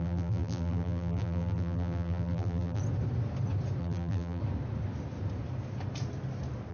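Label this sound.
road traffic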